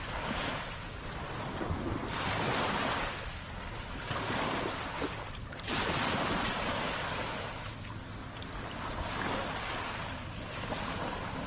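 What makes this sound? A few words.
waves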